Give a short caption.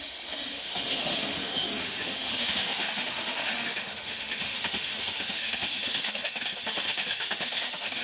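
Electric express train, a WAP-7 locomotive hauling passenger coaches, running through a station at speed.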